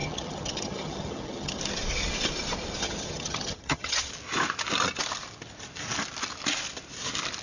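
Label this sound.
shovel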